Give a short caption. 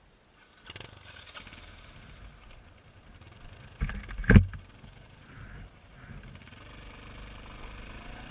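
Motorcycles starting up and riding off along a gravel road.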